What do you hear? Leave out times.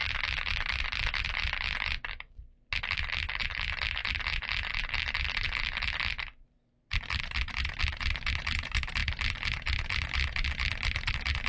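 Rapid typing on an INKC65 mechanical keyboard fitted with CIY Asura switches and Domikey Productivity keycaps: a dense clatter of keystrokes in several runs that stop and start abruptly.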